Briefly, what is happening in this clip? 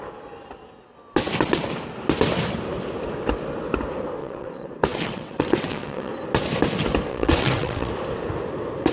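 Aerial firework shells bursting in a large display.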